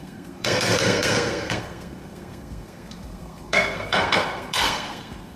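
A cooking spoon knocking and scraping against a metal pot while chopped onions are spread evenly in it: two bursts of clatter, about three seconds apart.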